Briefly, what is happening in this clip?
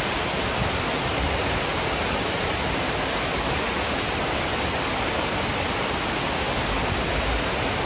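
Water pouring steadily over a low dam's spillway, a continuous rushing of falling water.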